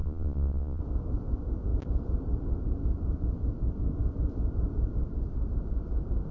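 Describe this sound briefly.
Motorcycle ridden at low, steady speed: a dense low rumble of engine and wind noise.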